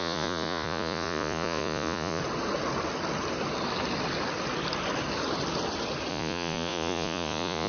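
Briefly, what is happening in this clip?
Shallow creek water running over rocks in riffles: a steady, even rushing.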